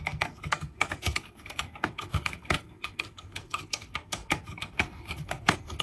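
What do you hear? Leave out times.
Typing on a Glorious GMMK Pro 75% mechanical keyboard fitted with tactile Kailh Brown switches and thick O-rings under the keycaps.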